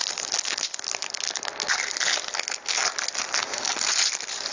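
Wrapper of a hockey trading card pack crinkling and tearing as hands pull it open: a dense run of sharp crackles.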